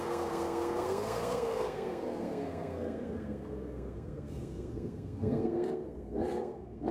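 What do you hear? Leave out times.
Ford Mustang doing a smoky burnout: the engine is held at high revs.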